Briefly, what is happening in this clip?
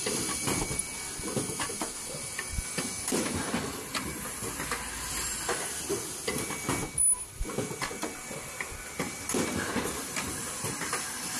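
Automatic N95 cup mask machine running through its cycle.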